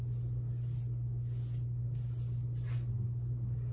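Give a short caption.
A steady low hum, with faint scattered rustling of hands working through hair and a headband wig.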